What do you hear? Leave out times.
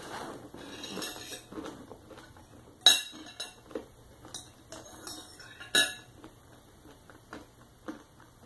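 Knife and fork scraping and clinking against a plate while cutting sausage.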